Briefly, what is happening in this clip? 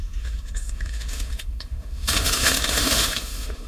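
Handling noise of takeaway food and its packaging: small clicks and scrapes.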